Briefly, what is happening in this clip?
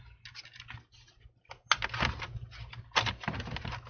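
Hands handling and pressing on a laptop's plastic bottom cover.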